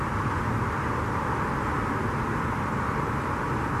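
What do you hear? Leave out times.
Steady outdoor background noise: an even, continuous hum with no separate sounds standing out.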